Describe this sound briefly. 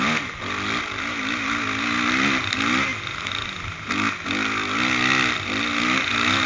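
Honda racing quad's engine, recorded on board, revving hard with its pitch rising and falling over and over as the throttle opens and shuts through the gears.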